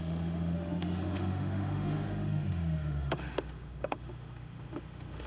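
Bus engine running with a deep, steady hum that drops in pitch about two and a half seconds in, with a few sharp clicks in the second half.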